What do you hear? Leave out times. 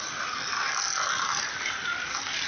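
A small battery-powered toy car's motor whirring with a plastic rattle as it runs along a flexible plastic track, getting louder and fainter as it moves nearer and farther.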